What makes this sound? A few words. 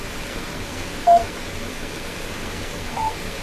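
radio beep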